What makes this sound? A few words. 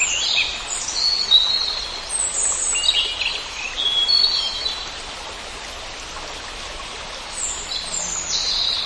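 bird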